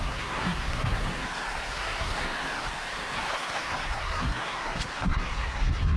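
Rushing river water from nearby rapids, heard as a steady hiss. Wind buffets the microphone at the start and again from about five seconds in.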